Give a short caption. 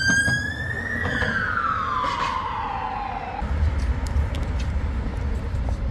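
Emergency vehicle siren wailing: the tone sweeps up.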